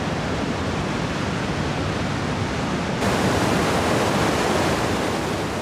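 The Tuolumne River cascading as white water down granite slabs: a steady rush of falling water that grows louder and brighter about halfway through.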